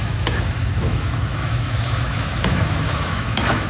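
Shredded young papaya stir-frying in a non-stick pan: a steady sizzle, with a wooden spatula scraping through it and a few sharp taps against the pan.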